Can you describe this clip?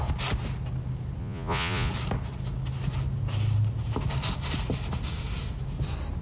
Sound effects > Objects / House appliances
Opening Envelope Letter Mail
Standard business envelope being opened, and then enclosed paper document removed, unfolded, and ultimately crumpled up.